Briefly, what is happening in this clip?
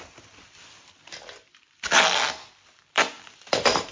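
Plastic wrapping crinkling and rustling in irregular bursts as it is handled.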